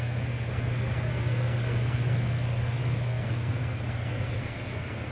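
Old-model ceiling fan running: a steady low hum with an even airy whir.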